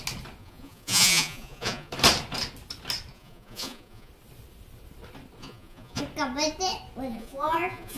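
Clicks and knocks of hard plastic as a toy forklift is handled and bumped against a toy truck, the loudest a short burst about one and a half seconds in. Near the end a young child's voice is heard for a couple of seconds.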